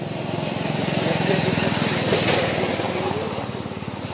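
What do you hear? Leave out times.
A faint motor vehicle passing at a distance.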